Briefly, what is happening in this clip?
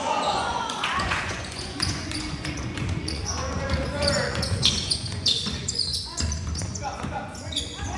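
Basketball game in a large gym: the ball bouncing on the hardwood floor with sharp knocks throughout, under a steady mix of players' and spectators' voices and shouts.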